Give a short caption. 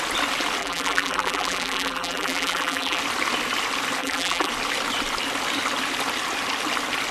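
Water trickling and splashing steadily, like a small stream.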